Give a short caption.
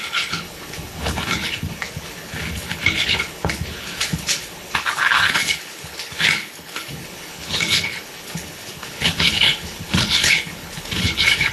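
Kitchen knife slicing vegetables on a marble chopping board.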